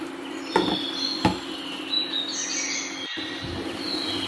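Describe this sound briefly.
Birds chirping repeatedly in the background over a steady low hum.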